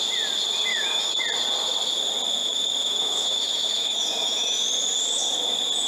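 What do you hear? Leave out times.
A steady, high-pitched insect trill, typical of crickets, runs throughout. Over it come brief bird calls.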